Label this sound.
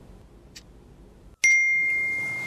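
clock ticking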